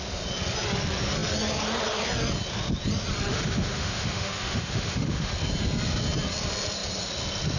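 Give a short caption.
Quadcopter's electric motors and propellers whining as it lifts off and hovers low, the pitch sliding up and down as the throttle changes. Heavy wind buffets the microphone.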